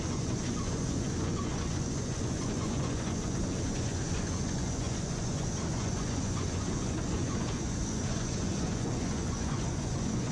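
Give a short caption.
Steady running noise in the cab of an LNER Class A4 steam locomotive under way at speed: a continuous loud rumble and rush of the engine, wheels and track.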